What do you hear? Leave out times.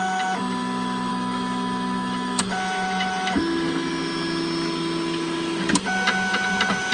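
Stepper motors of a home-built Prusa i3 3D printer whining through a series of short moves during G29 auto bed leveling, the pitch changing with each move, over a steady hum.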